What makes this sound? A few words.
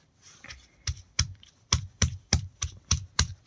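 mortar and pestle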